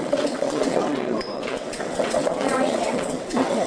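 Indistinct voices talking in a room, mixed with short clicks and rustles of a clip-on microphone being handled and fastened to a jacket.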